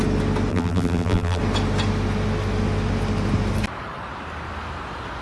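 A diesel engine running steadily, with a few light clicks over it; the sound cuts off abruptly about four seconds in, leaving a faint hiss.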